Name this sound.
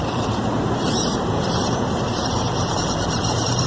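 RC truck motor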